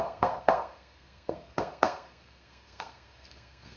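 Hammer tapping a luxury vinyl plank into place to close the seam tight. There are sharp knocks: three quick, loud ones in the first second, three more about one and a half seconds in, and a faint one near the end.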